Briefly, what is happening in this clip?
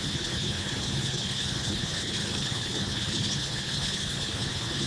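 Steady, high-pitched insect drone over a low background rumble.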